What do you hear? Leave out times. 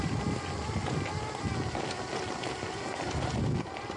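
Whine of an Extreme X8 four-wheel-drive power wheelchair's electric drive motors as it drives along, the pitch drifting slightly with speed.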